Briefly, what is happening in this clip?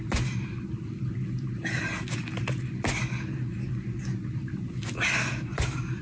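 A woman breathing hard from exertion, with short, heavy exhalations as she repeats a press-up and kick exercise.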